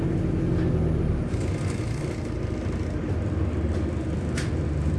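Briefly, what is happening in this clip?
Bus engine and drivetrain heard from inside the passenger saloon, with road noise. The low hum rises and falls in pitch a few times as the bus pulls away and slows.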